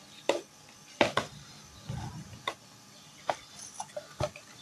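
A spoon clicking and scraping against a plastic tub as green chutney is stirred into yogurt: scattered sharp clicks, about six, at uneven intervals.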